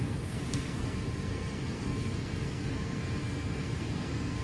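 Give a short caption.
Cabin noise inside an Airbus A350-900 taxiing after landing: the steady low rumble of its Rolls-Royce Trent XWB engines at idle thrust and the roll over the taxiway, with a steady hum running through it.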